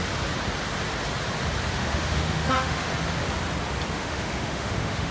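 Steady rushing of the Rímac river in flood, its muddy water running high and fast after heavy rains upstream. A brief vehicle horn toot sounds about two and a half seconds in.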